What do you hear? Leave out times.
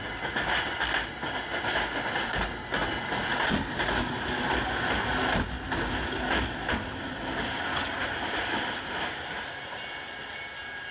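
MBTA commuter rail coaches rolling past close by, wheels clattering over the rail joints, the sound fading as the train pulls away.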